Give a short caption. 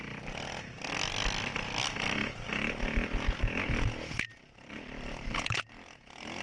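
Dirt bike engine heard from on the bike, revving up and down as it is ridden over a rough, rocky trail, with clattering knocks from the bike over the ground.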